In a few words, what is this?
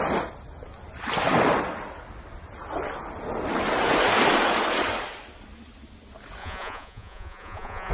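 ocean waves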